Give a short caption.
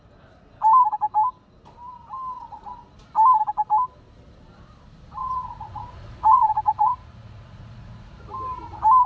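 Zebra dove (perkutut) singing.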